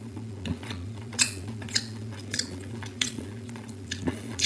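A person chewing a mouthful of plant-based vegan cheese slice: irregular soft wet clicks and smacks of the mouth, over a steady low hum.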